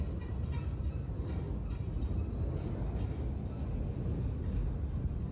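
Autorack cars of a Norfolk Southern manifest freight train rolling past: a steady rumble of steel wheels on the rails, with a few faint squeaks in the first second.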